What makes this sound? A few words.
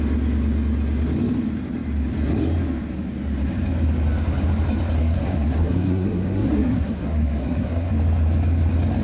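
car engine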